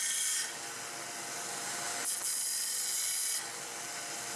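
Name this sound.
belt grinder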